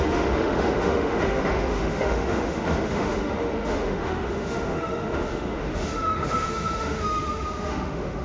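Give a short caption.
Pullman Standard R46 subway train pulling into the station.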